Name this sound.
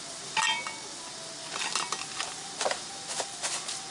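ladle and pan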